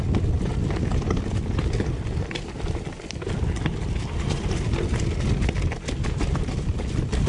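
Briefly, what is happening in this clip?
Mountain bike riding down a rocky trail: the tyres roll and knock over loose stones and the bike rattles, a constant clatter of small knocks over a low rumble.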